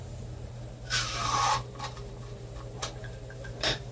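Baked pastry cigar shells being twisted and slid off stainless-steel tube molds by hand: a brief rasping rub about a second in, a faint click later, and a sharper click just before the end.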